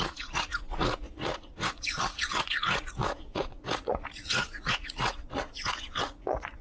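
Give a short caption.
Close-miked crunching and chewing of a stick of ice coated in green powder: a rapid, uneven run of sharp, crisp crunches with a few short pauses.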